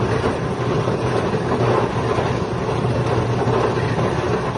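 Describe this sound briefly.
American gas clothes dryer running with its gas burner lit and burning in the combustion tube: steady machine noise from the motor and blower, with a low hum.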